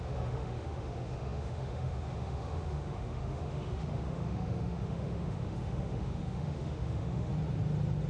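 Steady low rumble of a shuttle bus's engine and road noise, heard from inside the passenger cabin.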